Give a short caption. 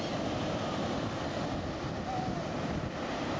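Ocean surf breaking and washing in over the shallows, a steady, continuous rush of waves.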